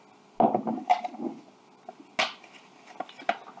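A ceramic mug knocked down onto a wooden table with one sharp clunk about half a second in, followed by a few lighter clicks and paper-rustle ticks as a folded paper slip is handled.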